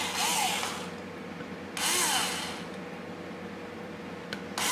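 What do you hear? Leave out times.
Small electric drill with a 1/16-inch bit drilling holes in a thin wooden frame plate, run in three short bursts, its motor pitch rising as it spins up and falling as it stops each time. A short click comes just before the first burst.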